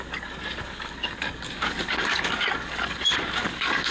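A mule working in plow harness: irregular light clinks, rustles and soft knocks from the harness and its steps, with a couple of short high chirps near the end.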